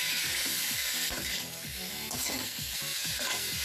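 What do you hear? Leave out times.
Vegetables sizzling in a hot metal kadhai over a high gas flame, stirred and tossed with a metal spatula that scrapes and clinks against the pan again and again at an irregular pace.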